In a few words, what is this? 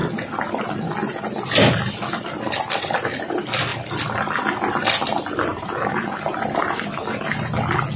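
simmering sauce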